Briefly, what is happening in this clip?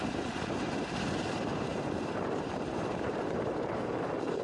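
Strong thunderstorm outflow wind buffeting the microphone.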